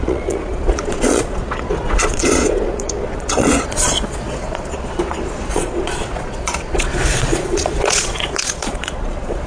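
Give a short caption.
Close-miked eating sounds: a person slurping and chewing noodles, with wet mouth smacks and now and then a clink of chopsticks against a metal bowl.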